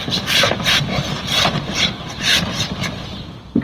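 Fabric and backpack nylon rustling and rubbing as folded T-shirts are stuffed into a trekking backpack, in a few short bursts.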